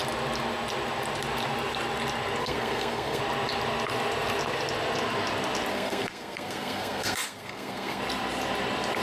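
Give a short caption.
Two cats eating from a plastic bowl: wet chewing and crunching of dry kibble, with many small clicks.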